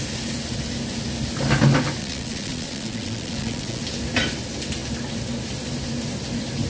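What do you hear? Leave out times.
Cucumber and carrot slices sizzling in a frying pan as they are stirred with a wooden spatula, under a steady low hum. A few short knocks and scrapes of the spatula against the pan stand out.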